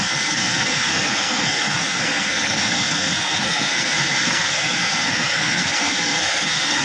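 Swift river current rushing steadily over rapids, an even, unbroken noise of moving water.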